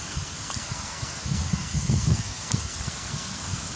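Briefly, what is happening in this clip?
Wind buffeting the microphone in repeated low gusts, with leaves rustling.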